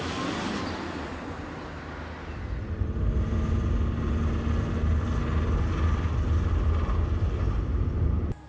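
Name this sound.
car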